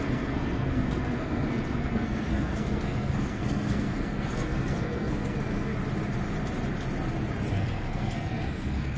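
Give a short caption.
Hong Kong MTR M-Train heard from inside the car as it runs into the station: a steady rumble of wheels and running gear.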